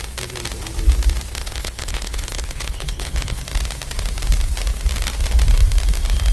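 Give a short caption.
A handheld Morning Glory stick firework (a Bengal-style sparkler) burning with a steady hiss and fine crackling as it sprays sparks, over a low rumble.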